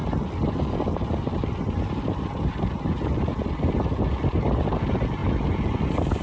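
Wind buffeting the microphone of a camera riding along on a moving bicycle: a loud, rough, rumbling rush with irregular crackles.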